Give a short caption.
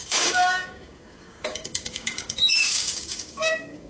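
A rat squeaking: a run of short, high squeals.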